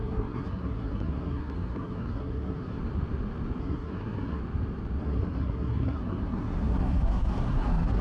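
City street traffic: a steady low rumble of passing cars, growing louder over the last few seconds as traffic passes close.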